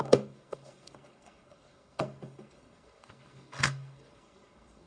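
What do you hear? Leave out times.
Handling noise from a plastic toy police car and its cardboard box: three short knocks and rubs.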